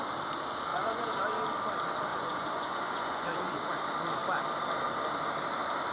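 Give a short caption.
Steady machinery din from a running polyethylene foam sheet extrusion line.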